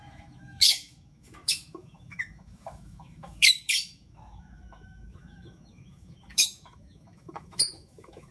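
Lovebird giving short, shrill chirps, about six in all spaced a second or more apart, with two in quick succession about three and a half seconds in.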